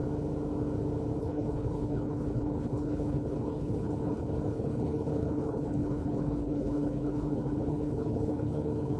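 Steady machine hum with two constant tones over a low rumble, unchanging throughout.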